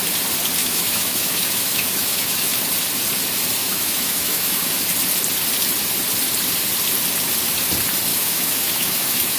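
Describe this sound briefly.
Heavy rain pouring down steadily onto a waterlogged lawn, sidewalk and street: an even, dense hiss with scattered sharper drop hits.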